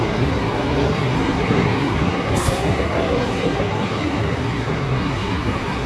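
Freight train of container well wagons rolling past at steady speed: an even rumble of wheels on rail, with a brief high hiss about two and a half seconds in.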